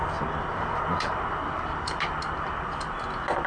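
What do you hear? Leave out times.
Metal clinks and taps of hand tools and small exhaust-clamp hardware being handled: a few scattered clicks.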